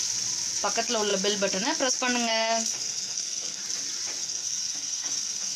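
Grated carrot and prawns sizzling in a hot pan while being stirred with a spatula, a steady high hiss throughout.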